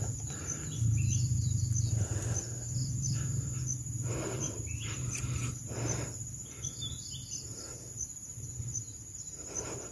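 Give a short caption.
Forest ambience: insects trill steadily at a high pitch while birds give scattered short chirps over a low rumble that comes and goes, with soft rustles.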